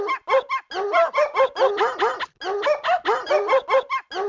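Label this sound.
animal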